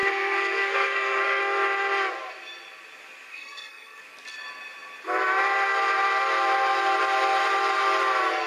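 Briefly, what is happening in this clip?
Strasburg Rail Road No. 90, a 2-10-0 steam locomotive, blows its steam whistle in the grade-crossing pattern: long, long, short, long, each blast sliding slightly in pitch as it starts and stops. After the last blast the locomotive and its wooden coaches roll past close by, wheels clicking over the rail joints.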